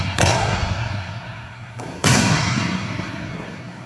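A basketball banging hard on a hardwood gym floor, twice: once just after the start and again a little past two seconds in, each bang followed by a long echo in the large hall.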